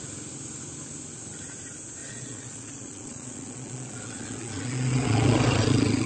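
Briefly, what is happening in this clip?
Motorcycle engines passing on the road.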